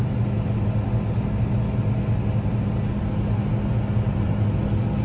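John Deere combine harvester running while cutting wheat, heard from inside the cab: a steady, loud machine drone with a constant low hum.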